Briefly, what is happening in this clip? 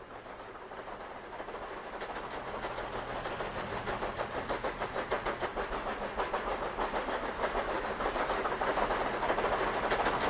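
A pair of USATC S160 2-8-0 steam locomotives double-heading, working hard up a steep bank.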